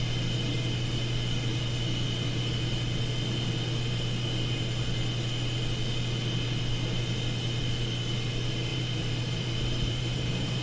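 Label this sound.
motor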